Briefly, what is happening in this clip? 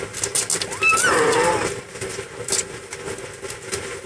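Nursing Siamese kittens scuffling over their mother's teats.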